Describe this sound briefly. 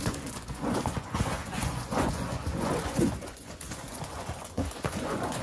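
Irregular small clicks, taps and rustles of a diamond painting kit being handled: the printed canvas and its plastic film moved and touched while it is searched over.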